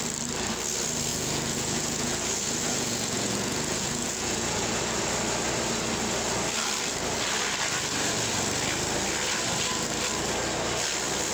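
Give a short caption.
LASKI F500H stump grinder running steadily under load, its toothed cutter wheel grinding into an ash stump and throwing wood chips. The engine's steady drone is mixed with the noise of the wheel chipping the wood.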